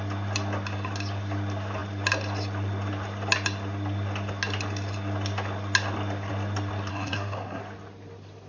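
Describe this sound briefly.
Bosch VarioPerfect front-loading washing machine turning its drum in the wash: a steady motor hum with water and wet laundry sloshing and occasional sharp clicks.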